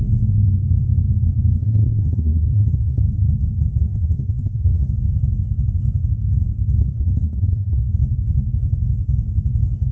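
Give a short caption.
Ford 347 stroker small-block V8, with long-tube headers and a Borla muffler, running at an aggressive idle.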